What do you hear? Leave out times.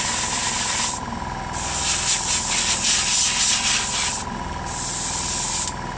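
Airbrush spraying red paint, its air hissing in stretches and cutting off between passes.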